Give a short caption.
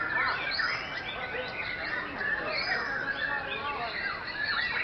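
Many caged white-rumped shamas (murai batu) singing at once in a contest, a dense overlapping chorus of quick whistles and chirps that never lets up.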